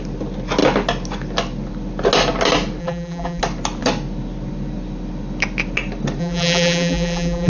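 Hard plastic model-car parts clicking and tapping as the roof frame and tinted panels are handled and pressed together, a scattered run of sharp clicks, the loudest pair about two and a half seconds in.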